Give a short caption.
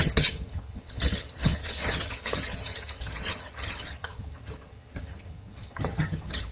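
Irregular rustling and crinkling of a plastic sheet and cardboard box as kittens play in and around them, with scattered light knocks.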